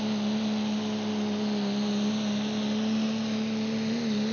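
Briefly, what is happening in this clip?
Engine of a pulling truck or tractor running flat out at a steady high pitch under load on the pull, wavering slightly.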